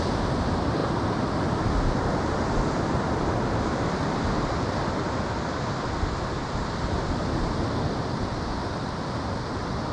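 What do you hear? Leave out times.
Steady rushing noise of ocean surf and wind on the microphone.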